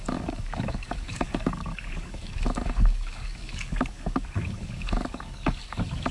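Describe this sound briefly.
Kayak paddle strokes on calm river water.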